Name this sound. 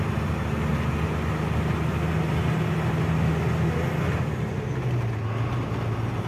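truck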